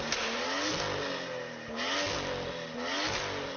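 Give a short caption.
BMW M2 F87's turbocharged straight-six, breathing through an Akrapovič titanium full exhaust system, revved hard in neutral: idling.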